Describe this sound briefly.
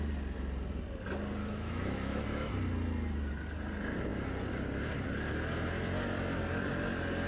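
Can-Am Renegade XMR 1000 ATV's V-twin engine running under way.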